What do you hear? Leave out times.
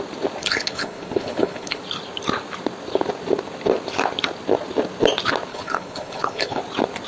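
Close-miked biting and chewing of fired clay pottery pieces.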